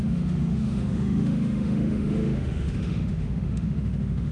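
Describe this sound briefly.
Can-Am Renegade 800 ATV's V-twin engine running while riding, its pitch rising and falling with the throttle.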